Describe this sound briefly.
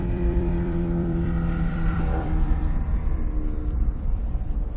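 Ford Expedition engine and road noise heard from inside the cabin as the truck drives off.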